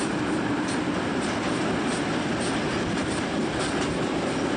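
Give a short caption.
Freight train of covered sliding-wall wagons rolling past, a loud steady rumble of wheels on rail with many light clicks.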